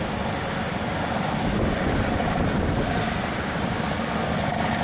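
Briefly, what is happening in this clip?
Gusty wind buffeting the microphone outdoors during a storm, with a faint steady hum underneath.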